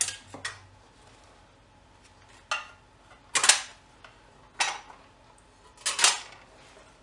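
Metal parts and tools clinking and tapping against a bare engine block as it is worked on by hand: about six short, sharp clinks, spaced irregularly a second or so apart.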